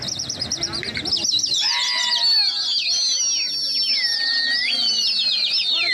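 Several pigeon fanciers whistling at a flock of fancy pigeons flying overhead: shrill, overlapping warbling and trilling whistles, with long falling and rising glides. More whistles join in from about one and a half seconds in. The whistling is meant to bring the flock down to dive.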